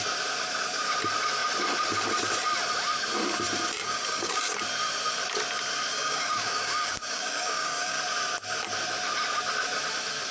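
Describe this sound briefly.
Scissors cutting a paper printout: a run of quick sharp snips and clicks and paper rustling over a steady hum.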